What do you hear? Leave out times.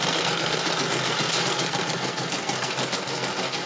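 CNY E900 computerized embroidery machine stitching a design, a rapid, even needle chatter.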